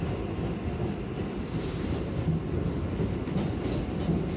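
Inside a New York 7 train subway car on the move: a steady low rumble of wheels and running gear, with a brief hiss about two seconds in and a few sharp clacks of the wheels over rail joints in the second half.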